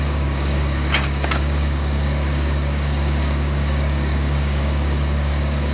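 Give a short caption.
Vermeer D16x20 Series II horizontal directional drill's diesel engine running steadily with a deep hum.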